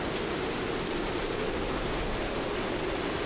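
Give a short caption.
Hurricane wind and rain as one steady, dense rush of noise.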